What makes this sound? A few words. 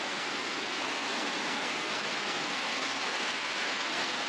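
waterfall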